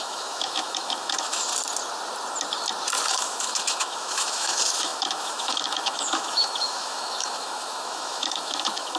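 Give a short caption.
Irregular clusters of quick, light taps: a bird's bill pecking at a suet ball held in a wire spiral feeder.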